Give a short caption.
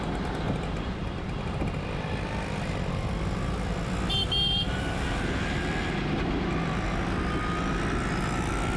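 Steady rumble of engine and road noise from driving through city traffic.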